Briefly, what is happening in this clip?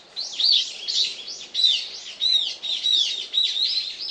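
Small birds chirping: a dense, almost unbroken stream of short, high, quick chirps.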